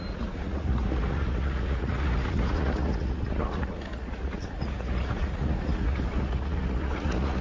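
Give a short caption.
Wind rushing over the microphone of a rider's camera on an electric mountain bike riding a rough dirt and rock trail, with scattered knocks and rattles from the bike over the bumps.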